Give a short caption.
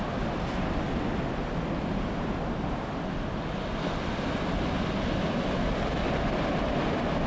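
Surf breaking and washing up onto a sandy beach, rising and falling in slow swells, with wind buffeting the microphone.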